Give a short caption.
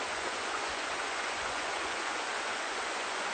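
Shallow stream rushing over rocks.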